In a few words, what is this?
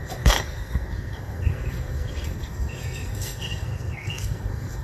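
soccer ball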